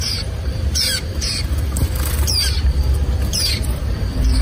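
White-eyes giving short, high chirps that slide downward in pitch, about eight spread over a few seconds, over a faint low rumble.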